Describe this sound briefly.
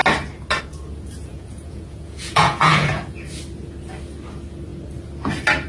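Serving spoon scraping a pot and knocking against a steel tray as cooked rice is scooped out and spread.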